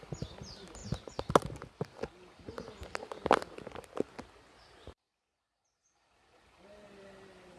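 A rapid, irregular run of sharp clicks and knocks for about five seconds, with a few short bird chirps near the start. The sound then cuts out completely for over a second before a faint steady background returns.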